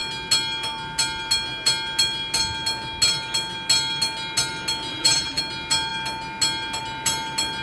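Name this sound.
crossing bell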